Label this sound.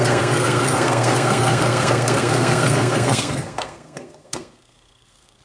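drill press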